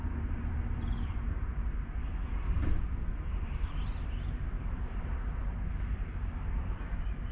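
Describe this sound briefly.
Steady low rumble of a vehicle.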